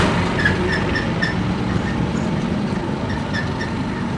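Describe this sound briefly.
Street sounds as a donkey cart goes by on a dirt road.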